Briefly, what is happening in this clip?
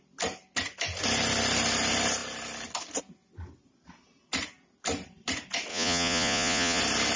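Juki LK-1900 industrial bartacking machine sewing four bartacks in turn.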